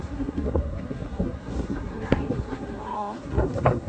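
Wind rumbling on the microphone, with scattered brief knocks and a few short pitched sounds, two of them in the second half.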